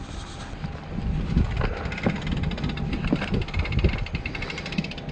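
Wind rumbling on the camera microphone, with footsteps on loose gravel as uneven knocks and crunches.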